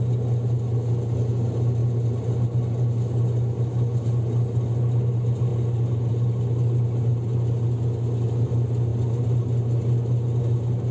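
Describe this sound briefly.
Massey Ferguson 16 combine harvester running under load while cutting grain, heard from inside its cab: a loud, steady low drone of engine and machinery that does not change.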